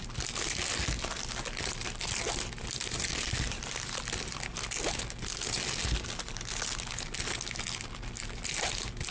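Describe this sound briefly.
Trading card packs being opened and handled.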